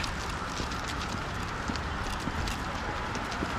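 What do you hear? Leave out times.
Outdoor city street ambience.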